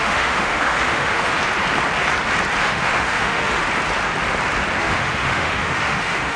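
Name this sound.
applause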